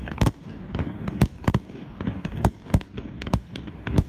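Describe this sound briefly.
An aerial fireworks display going off.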